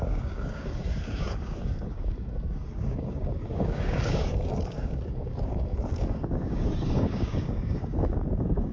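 Wind buffeting the microphone: a loud, steady low rumble that swells and eases in gusts.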